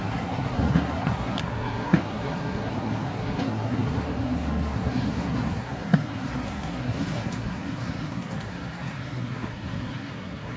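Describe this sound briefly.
Mercedes-Benz Citaro O530G articulated bus under way, heard from inside.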